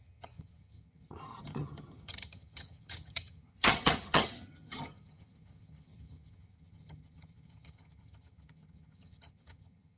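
Metallic clicks and clanks of a hand tool and a steel drain pan as a gearbox drain bolt is worked loose and removed to drain the oil. There is a run of sharp clicks, then a few loud clanks about three and a half seconds in, then a low steady hum with faint ticks.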